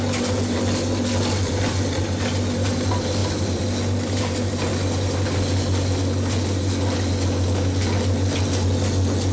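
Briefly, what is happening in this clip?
Electric grain crusher (drobilka) running steadily while grinding shelled corn: a loud, steady low hum from the motor with a constant fine crackle of kernels being smashed by the blades.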